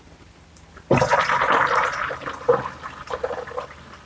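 Liquid pouring from a plastic watering can onto garden soil, starting about a second in and tapering off to a few faint trickles and drips.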